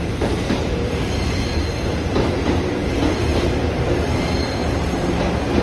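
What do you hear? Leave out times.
Electric train running slowly along a station track, its steel wheels squealing in several steady tones that come and go over the running noise.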